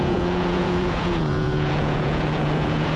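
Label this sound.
motorcycle engine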